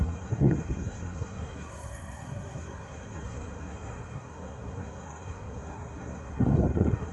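CN freight train of empty centerbeam flatcars rolling past at close range: a steady rumble of steel wheels on rail, with louder low bursts about a second in and again near the end.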